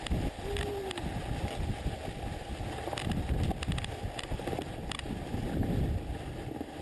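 Sledge sliding down a snowy, grassy slope: a continuous rumble of the runners over snow, with scattered knocks from bumps and wind buffeting the microphone.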